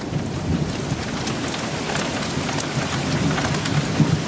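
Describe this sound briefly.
Thunderstorm: steady rain falling throughout, with two long rolls of thunder.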